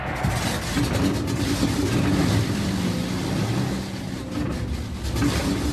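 Busy city street ambience at night: a steady wash of traffic noise.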